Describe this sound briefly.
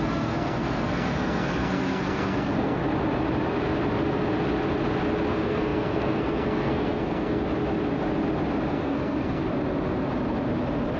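A 1941 Universal Carrier (Bren gun carrier) on the move, its Ford flathead V8 engine running under the clatter of its steel tracks.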